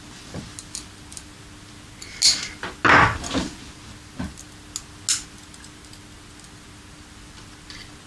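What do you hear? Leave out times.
Scattered clicks, taps and rustles of hands working inside the open metal chassis of an ICOM IC-756 Pro III transceiver, refitting a board and pushing cable connectors home. There are three louder knocks or scrapes.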